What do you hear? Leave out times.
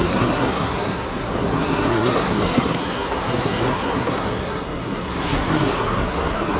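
Ocean surf washing onto a sandy beach, a steady wash that swells and eases, with wind rumbling on the microphone.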